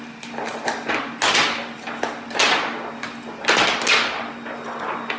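Thin clear acetate sheet crinkling and popping as it is pulled off the pins of a 3D-printed face-shield visor by gloved hands, a run of sharp crackles, the loudest about a second and a half, two and a half and three and a half seconds in.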